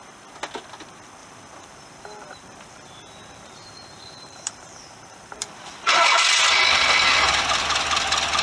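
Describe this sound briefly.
A few faint clicks.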